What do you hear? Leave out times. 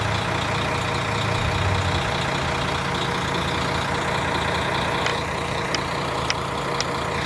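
O-Train diesel railcar engine idling steadily.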